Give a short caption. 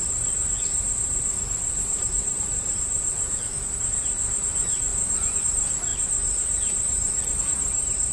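Steady high-pitched insect chirring that runs without a break.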